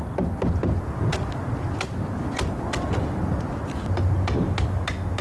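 A hammer tapping nails into hinoki cypress bark roofing: quick, sharp taps, two or three a second, in an uneven rhythm.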